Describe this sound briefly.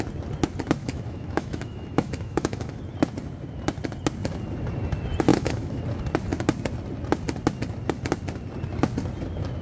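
Fireworks finale barrage.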